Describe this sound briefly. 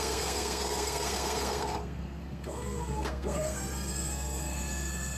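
Electric-over-hydraulic pump of a truck-mounted service crane running with a steady hum and whine as the boom is raised by wireless remote.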